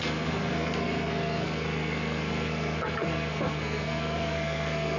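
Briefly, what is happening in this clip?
Bobcat 320 mini excavator's diesel engine running steadily while it digs, with scattered knocks and scrapes from the bucket working the soil and turf.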